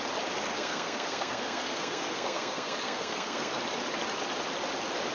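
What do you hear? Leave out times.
Small rocky stream running over stones and riffles: a steady rush of water.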